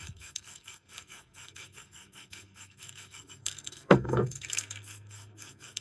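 Aerosol spray paint can hissing in short, rapid bursts, about six a second, as yellow paint is misted onto the board. About four seconds in comes a longer, steadier spray with a loud thump, then the quick bursts resume.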